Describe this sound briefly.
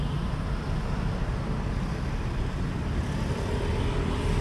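Steady city street traffic noise, an even rumble of cars and motorbikes, heard from a moving cyclo.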